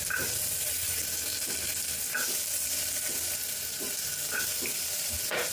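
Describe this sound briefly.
Spices and chillies frying in hot oil in an aluminium pressure cooker.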